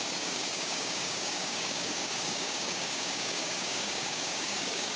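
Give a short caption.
Waterfall.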